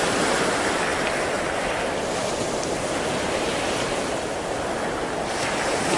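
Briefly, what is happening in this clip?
Ocean surf: waves washing in a steady rush that swells and eases now and then.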